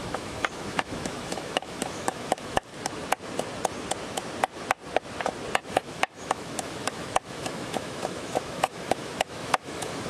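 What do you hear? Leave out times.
Wooden pestle pounding food in a wooden mortar.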